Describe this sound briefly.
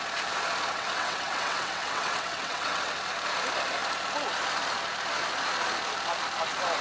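Kubota ARN460 combine harvester running steadily while standing still, its engine and machinery giving an even, unbroken mechanical noise.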